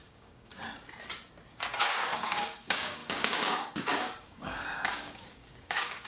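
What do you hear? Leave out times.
Thin metal stove windshield being handled and fitted together, with repeated irregular clinks, rattles and scrapes of sheet metal, some against a glass tabletop.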